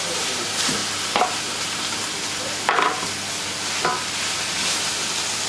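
Stir-fry vegetables sizzling in hot olive oil in a stainless steel pot, stirred with a spatula that scrapes and knocks against the pot a few times.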